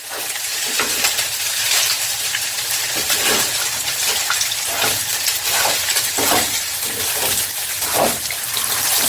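Cassava fritters frying in hot oil in a non-stick pan: a steady sizzle with scattered small crackles and pops. Near the end the sizzle grows louder as another portion of batter goes into the oil.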